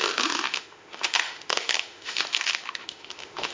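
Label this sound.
plastic wrap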